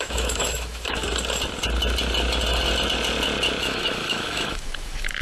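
Gas backpack leaf blower engine running at idle with a steady low rumble and fast even ticking, cutting off abruptly about four and a half seconds in.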